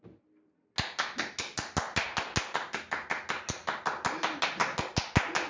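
Rapid hand clapping, about six sharp claps a second, starting about a second in and keeping an even pace.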